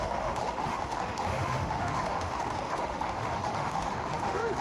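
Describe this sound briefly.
Many horses' hooves clip-clopping at a walk on a tarmac road, a dense run of overlapping hoof strikes, under the steady chatter of a crowd.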